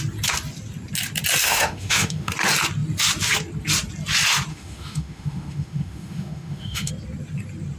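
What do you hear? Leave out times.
Kittens feeding at a black plastic food tray on a tile floor.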